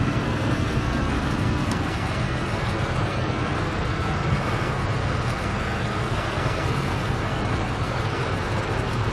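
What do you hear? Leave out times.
Diesel multiple unit heard from inside the passenger carriage while moving: a steady rumble of wheels on rails and running gear.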